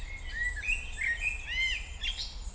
Königsheide, Berlin - forest ambience at the pond
10:00 voices, crows, fluttering wings, other birds
Deutschland